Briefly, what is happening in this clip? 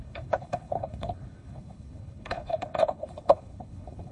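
Scattered light clicks and scratchy ticks at an irregular pace, bunched in short clusters with gaps between them.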